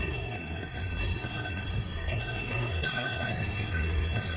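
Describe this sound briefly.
Metal chimes ringing.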